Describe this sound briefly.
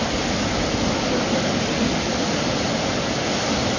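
Steady rush of river water, an even noise that holds at one level without a break.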